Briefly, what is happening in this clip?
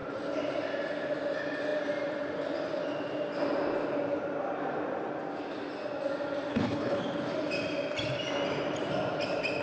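Table tennis ball clicking off rackets and the table during doubles rallies in a large hall, over a steady hum.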